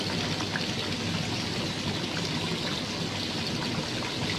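Flour-coated silken tofu deep-frying in hot oil: a steady sizzle and bubbling with a few faint pops.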